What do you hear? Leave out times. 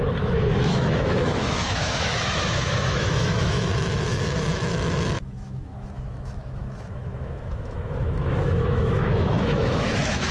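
Aircraft engine noise from an airshow display flight: a loud, continuous rushing roar whose tone sweeps up and down as the aircraft passes.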